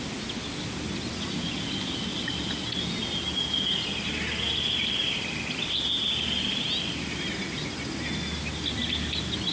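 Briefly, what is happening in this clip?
Outdoor wildlife ambience.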